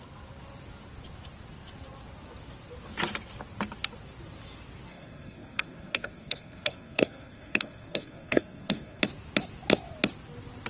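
A small hatchet knocking a wooden peg into hard dirt: a run of about thirteen sharp strikes at roughly three a second, then two more a couple of seconds later.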